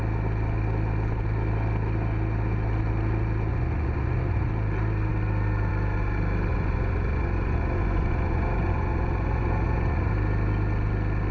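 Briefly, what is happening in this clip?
Car engine and road noise heard from inside the cabin while driving, a steady drone.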